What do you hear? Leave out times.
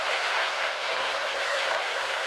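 Strong storm wind rushing in a loud, steady hiss, the gusty outflow of a rear-flank downdraft.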